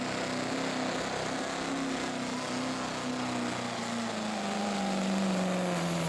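Chevrolet Silverado diesel pickup's engine running hard at high revs under full load while pulling a weight-transfer sled. Its pitch holds steady, then falls over the last two seconds as the sled's load drags the engine down.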